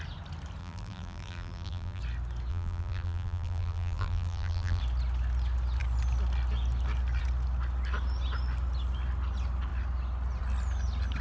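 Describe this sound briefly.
Domestic ducks (Welsh Harlequin, Ancona and Pekin) quacking on and off. A steady low rumble runs underneath and is the loudest thing.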